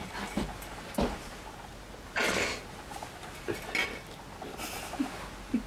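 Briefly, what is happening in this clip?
Rummaging through papers, folders and picture frames: soft rustling of paper and cloth with irregular clattering knocks of boards and frames.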